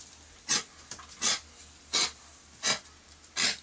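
Old English Sheepdog with kennel cough coughing in a run of five short coughs, evenly spaced about three-quarters of a second apart: a coughing fit from the upper respiratory infection.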